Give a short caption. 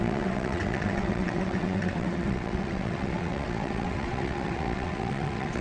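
Inside a trolleybus under way: a steady rumble of tyres and road with the electric traction motor's whine.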